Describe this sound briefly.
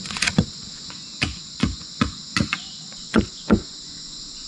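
Machete blade chopping and splitting green bamboo: irregular sharp knocks.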